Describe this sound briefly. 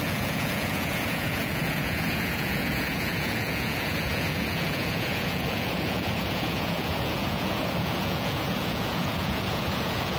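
Fast, muddy rocky stream rushing in white water over and around boulders.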